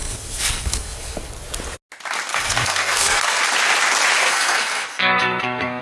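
Applause and clapping hands, broken by a brief silence about one and a half seconds in. About four and a half seconds in, an electric guitar starts playing.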